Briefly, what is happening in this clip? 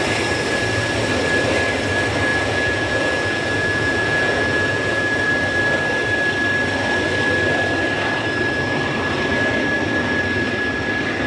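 Norfolk Southern double-stack intermodal train rolling past upgrade, its cars rumbling steadily on the rails, with one steady high-pitched squeal held throughout. A brief pitched note.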